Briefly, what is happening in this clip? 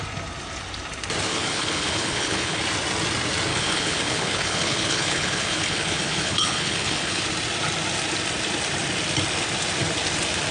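Chopsticks clicking against a ceramic bowl and a frying pan while stirring, in irregular taps.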